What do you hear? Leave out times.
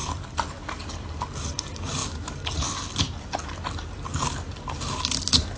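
Dog biting and chewing a slice of fresh watermelon: irregular wet crunches of the juicy flesh.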